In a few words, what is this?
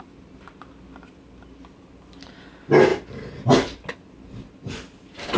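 dog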